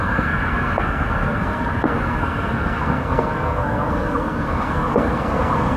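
Distant fireworks bursting: a small pop about half a second in, then sharp bangs about one and a half seconds in and again about four and a half seconds in. Behind them a siren wails quickly up and down.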